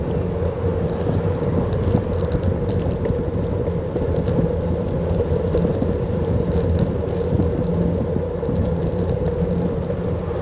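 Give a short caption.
Steady wind and road noise from a road bike riding at speed, picked up by a bike-mounted action camera.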